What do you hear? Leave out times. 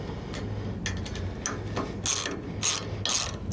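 Socket ratchet wrench clicking as it tightens down a bolt and nylon lock nut on a hook lift's safety tab.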